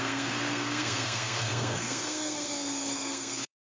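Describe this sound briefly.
Countertop blender running at high speed, grinding boiled peanuts with onion, garlic, leek, ginger, hot pepper and a little water into a paste.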